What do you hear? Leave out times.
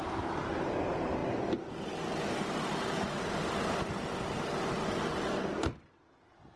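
Audi A4's TFSI turbocharged four-cylinder petrol engine, fitted with an open cone air filter, idling steadily with the bonnet open.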